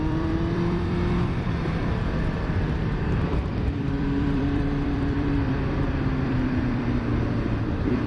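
Yamaha FZ1's inline-four engine under way, rising in pitch over the first second and a half as it accelerates, then holding steady and easing down in pitch over the last few seconds.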